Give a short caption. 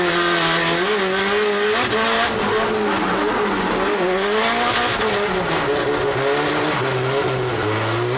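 Drift car engine heard from inside the cabin, its revs rising and falling again and again as the throttle is worked through a drift run.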